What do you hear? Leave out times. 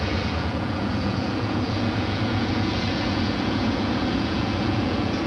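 EMD F-unit diesel-electric locomotive hauling a passenger train past at steady speed, with diesel engine drone and wheel and rail noise.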